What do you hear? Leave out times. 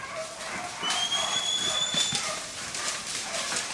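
A handler's whistle commands to a working border collie: three steady high whistles. The first two are short and level.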